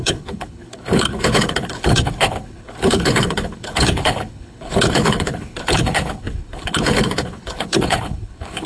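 Magnetic Flagman wigwag crossing signal's electromagnetic mechanism running, powered at 12 volts: a loud, regular mechanical clack about once a second as its swinging armature drives the banner back and forth.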